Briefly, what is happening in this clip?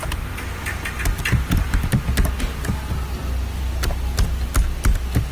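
Computer keyboard typing: irregular runs of keystrokes that pause and resume, over a low background hum.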